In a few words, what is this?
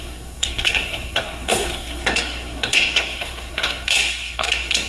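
hand tools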